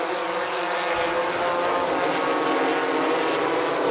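Formula Vee and Formula 1600 single-seater race cars' engines running at speed on track: a steady engine note with several tones over road and tyre noise.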